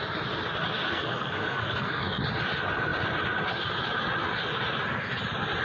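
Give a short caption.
Gas roofing torch burning steadily, its flame rushing as it melts the bitumen along the seam of a torch-on waterproofing membrane.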